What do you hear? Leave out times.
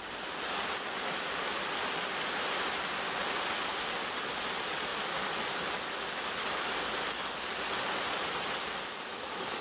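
Torrential rain pouring down steadily.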